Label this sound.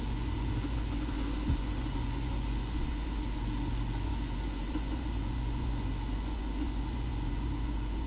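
hum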